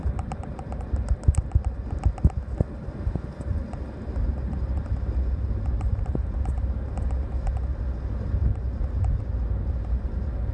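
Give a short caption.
Wind buffeting the microphone: a steady low rumble with frequent short crackles and pops.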